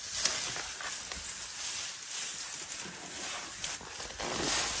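A young African elephant browsing in dry grass and brush: soft rustling and faint crackles of dry stems and twigs as she feeds, with a few small snaps.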